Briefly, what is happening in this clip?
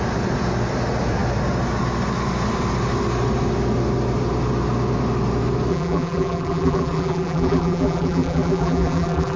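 New Holland tractor engine running steadily, heard from on board the tractor.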